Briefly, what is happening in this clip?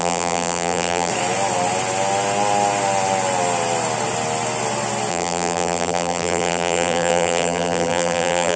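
Two-stroke chainsaw running under load as it splits a very large merbau log.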